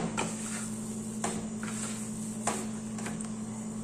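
Hands kneading a crumbly cornmeal dough in a plastic bowl: soft handling noise with a few faint knocks against the bowl.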